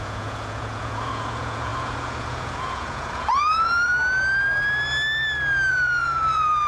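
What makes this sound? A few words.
siren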